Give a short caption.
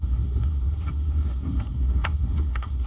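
Low, steady rumble of an Amtrak California Zephyr passenger car rolling slowly along the track at about 15 mph, heard from inside the car, with faint scattered ticks.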